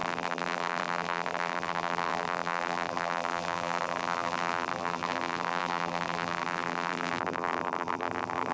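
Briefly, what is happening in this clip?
Steady freeway traffic noise.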